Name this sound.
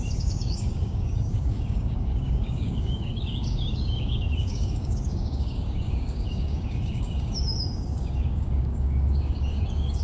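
bird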